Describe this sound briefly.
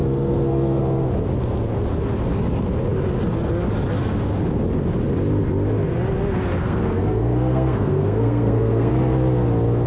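Side-by-side UTV engine running hard on a rough dirt track, heard on board.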